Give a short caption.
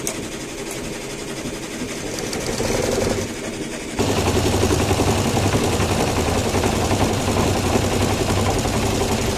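Multi-needle embroidery machine stitching at speed: a fast, steady mechanical chatter of needle strokes.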